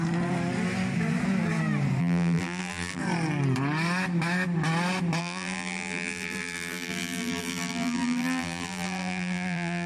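Engines of several hobby-class autocross cars revving on a dirt track, their pitch climbing and dropping with throttle and gear changes, with two or more engines heard at once in the middle. A few short sharp cracks come about four to five seconds in.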